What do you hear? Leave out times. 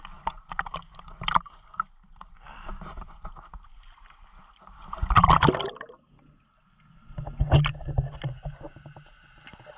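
Pool water sloshing and gurgling around a GoPro in its waterproof case as it dips in and out of the surface, with three loud splashes against the housing.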